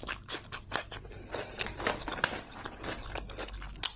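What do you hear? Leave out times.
Close-miked chewing of a hand-fed mouthful of vegetable dum biryani, with irregular crisp crunches and wet mouth clicks.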